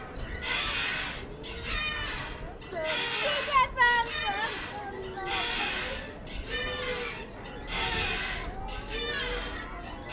København, Denmark - Funny swings
Nørrebro is a funny disctrict. It's said that Denmark is the happiest country in the world. We can understand this as you can play (and drink and fraternize) at every street corner. Here is the sound of children playing in the swings.
16 April 2019